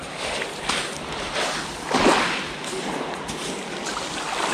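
Swish of a light LRF spinning rod being cast, loudest about two seconds in, with a faint click at the start, over small waves washing on a pebble shore.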